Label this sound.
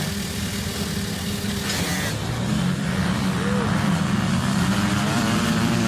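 dirt bike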